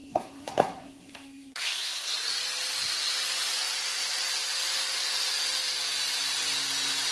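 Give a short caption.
A low hum with a couple of sharp knocks as the knife is handled on the table.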